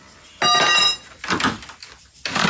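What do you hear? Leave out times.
Work on an old wooden door.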